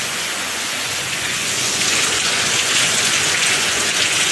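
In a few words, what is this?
rain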